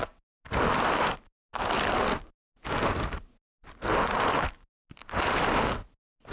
Sound effects > Objects / House appliances
Sliding cork on concrete
A sheet of cork sliding on concrete